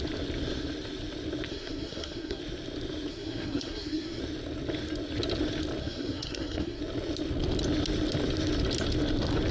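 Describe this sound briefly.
Mountain bike rolling down a dirt singletrack, heard from a camera mounted on the bike: steady tyre and wind rumble with many sharp rattles and clicks as the bike goes over bumps.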